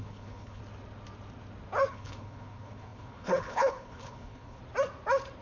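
Young Dutch Shepherd barking at a hidden person in a barrel, five short sharp barks: one about two seconds in, then two quick pairs. This is a search dog's bark alert on a concealed subject.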